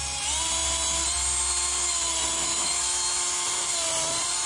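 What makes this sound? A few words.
cordless drill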